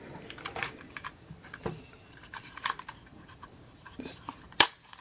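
Plastic clicks and rattles as a Stanley precision screwdriver set's hinged plastic case is handled and opened, with one sharp click near the end.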